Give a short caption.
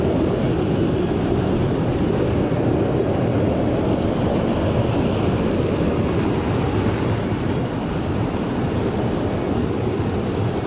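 Loud, steady roar of whitewater pouring over a small cascade in a rocky mountain stream, heard close up.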